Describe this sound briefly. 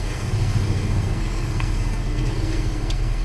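Scattered plastic clicks and taps as a RAM stick is pushed into a desktop motherboard's memory slot and a cable is plugged into the board's back-panel port.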